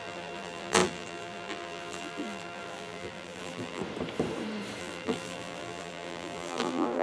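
A 2010 Ford Fusion's trunk being opened: one sharp click about a second in, then a few faint knocks as the lid comes up, over a faint steady hum.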